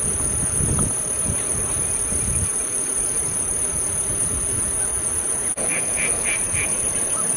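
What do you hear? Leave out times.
Steady high-pitched drone of summer insects.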